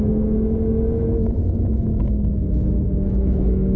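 Stage 2-tuned 2013 Audi TT RS's turbocharged five-cylinder engine pulling steadily at speed through a bend, with tyre and road rumble. The engine note climbs slightly, then eases back a little about halfway through.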